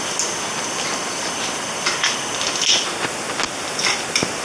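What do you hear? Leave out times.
Handling noise from a small handmade mini-album keychain: scattered soft rustles and light clicks of the paper-covered album and its metal chain and ring.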